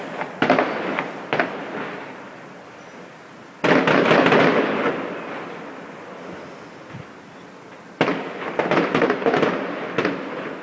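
Distant fireworks display: a few sharp bangs in the first couple of seconds, then a sudden cluster of crackling bursts about four seconds in and another about eight seconds in, each dying away over a couple of seconds.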